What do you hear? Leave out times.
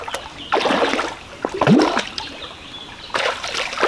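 Shallow stream water splashing and sloshing in short irregular bursts as hands grope through it for fish, over a faint trickle.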